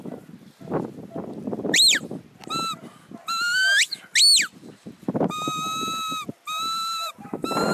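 Sheepdog handler's whistle commands: a string of sharp whistled notes, two quick up-and-down sweeps, then longer level notes that flick upward at the end, directing a working border collie around sheep.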